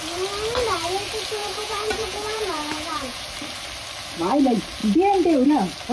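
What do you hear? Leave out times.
Diced potatoes sizzling as they fry in an iron wok over a wood fire, a steady hiss.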